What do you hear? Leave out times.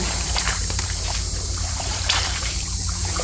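Footsteps sloshing through shallow standing water and wet grass, with irregular splashes and swishes over a steady background hiss.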